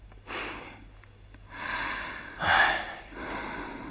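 A person breathing softly, about five audible breaths in a row.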